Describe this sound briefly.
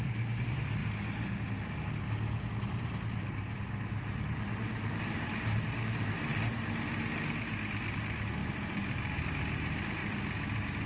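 John Deere 6140R tractor's six-cylinder diesel engine running steadily.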